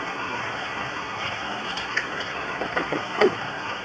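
A few light clicks and taps of kitchen utensils and ingredient containers being handled, the loudest about three and a half seconds in, over a steady background hiss.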